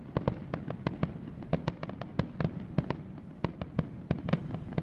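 Aerial fireworks bursting in a rapid, irregular string of sharp pops and bangs, about four a second.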